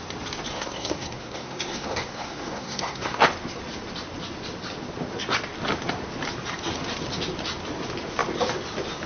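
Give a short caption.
Norwich terrier puppies playing, scuffling with quick, irregular pattering and scratching sounds and a few sharper clicks.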